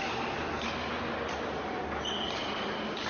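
A table tennis rally: the ball is struck by the paddles and bounces on the table, about six sharp clicks in even succession, some with a brief ringing ping, in the echo of a large hall.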